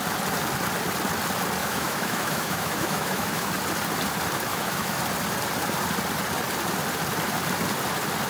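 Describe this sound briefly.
Steady rush of water running in a partly frozen, icicle-lined river.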